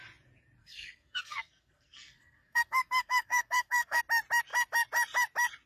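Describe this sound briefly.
Parakeet calling: a few scratchy chirps and short falling squeaks.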